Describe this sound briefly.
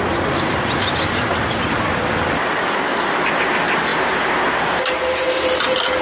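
Steady outdoor background hiss.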